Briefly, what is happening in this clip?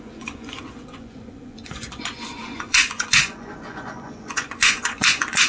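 Small handheld butane torch clicking.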